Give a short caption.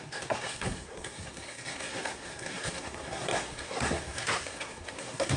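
Latex 350 twisting balloons rubbing and squeaking as they are twisted and knotted by hand.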